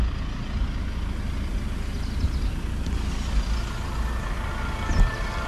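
Wind buffeting an outdoor camera microphone: a steady, uneven low rumble with a light hiss above it.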